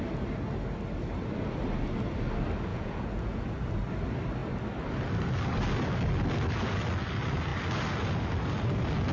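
Hurricane-force wind blowing against the microphone: a steady rushing noise with heavy low rumble. It grows brighter and slightly louder about four and a half seconds in.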